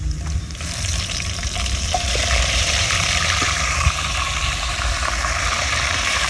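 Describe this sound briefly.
Shrimp frying in a pan.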